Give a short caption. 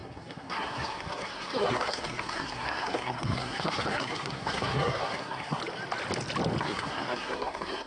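Kayak paddle strokes splashing through choppy water, with water slapping against the hull, and gusty wind buffeting the microphone.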